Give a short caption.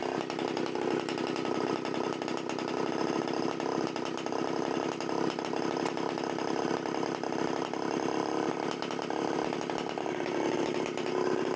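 Homelite XL-100 gas circular saw's two-stroke engine running at idle.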